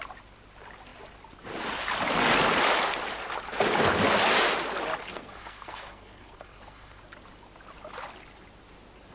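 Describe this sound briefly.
Dolphins splashing in a pool.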